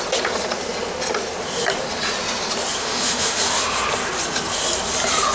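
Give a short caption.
Small sharp clicks and rubbing from hands working on a mountain bike's rear disc brake caliper, refitting the brake pads.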